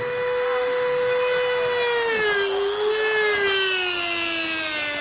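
Electric rotary tool (a Dremel) with a diamond cutting disc, cutting down a horse's overlong incisor teeth. A steady high motor whine sinks slowly in pitch as the disc bears on the tooth, with a grinding hiss building from about one and a half seconds in.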